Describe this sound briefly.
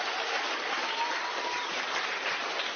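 A roomful of young players and adults applauding steadily, a dense patter of many hands clapping.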